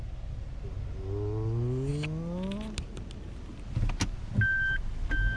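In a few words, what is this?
car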